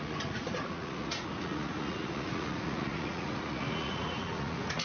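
Steady background noise with a few sharp clinks of a steel ladle against steel serving pots as gravy is ladled out, the loudest about four and a half seconds in.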